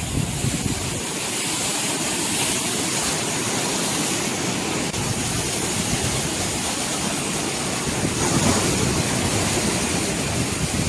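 Rough sea waves surging and breaking against a rocky shore: a continuous rush of surf, with a louder surge of breaking water a little past the middle.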